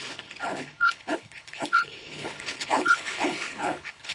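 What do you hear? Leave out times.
Newborn puppies whimpering and squeaking while suckling: many short, wavering high-pitched cries, with a few brief clear squeaks in between.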